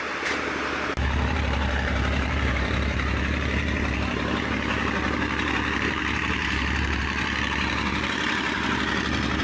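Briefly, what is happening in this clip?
An engine running steadily, a low hum held at one pitch that jumps abruptly a few times.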